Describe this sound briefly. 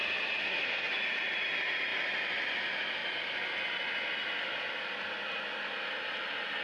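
DCC sound decoder in a model Class 56 diesel locomotive, playing Class 56 engine sound through an EM1 bass-enhanced speaker as the model runs.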